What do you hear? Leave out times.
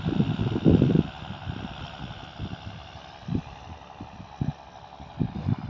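Wind buffeting the phone's microphone in irregular low rumbles over a steady outdoor hiss.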